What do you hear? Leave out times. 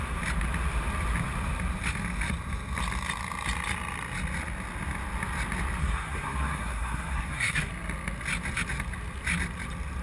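Wind rushing over the onboard camera of a Parkzone Radian Pro RC glider in flight: a steady low rumble with scattered short clicks.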